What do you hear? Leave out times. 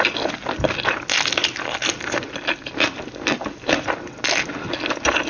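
Close-miked chewing of a fresh rice-paper spring roll with lettuce: a dense run of quick, wet mouth clicks and smacks.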